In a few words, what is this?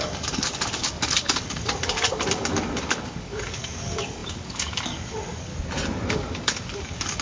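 rooster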